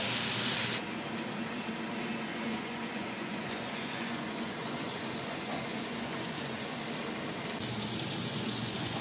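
Chicken breasts sizzling in oil on a grill pan, a bright hiss that cuts off suddenly about half a second in. After that a quieter, steady hiss continues.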